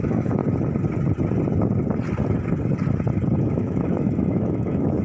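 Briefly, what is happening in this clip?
Outrigger fishing boat's engine running steadily, with voices faintly heard over it; the noise dips briefly a few times.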